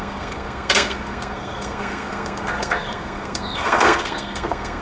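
Metal clunks of a portable two-burner griddle's folding stand being raised and set upright: one clunk about a second in and a louder one about four seconds in, with a few light clicks between.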